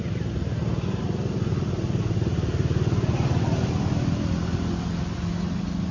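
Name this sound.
engine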